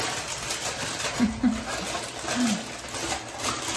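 Plastic P-trap drain parts being handled and knocked together, giving a few light clicks and clatters.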